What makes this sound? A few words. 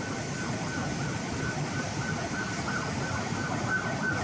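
siren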